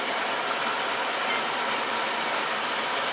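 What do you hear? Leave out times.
Steady hiss from a pot of chicken curry simmering on a lit gas burner while it is stirred with a wooden spatula.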